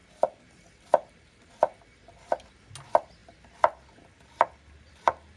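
Chef's knife chopping a peeled cucumber into chunks on a wooden cutting board: eight even knocks of the blade on the board, about one every two-thirds of a second.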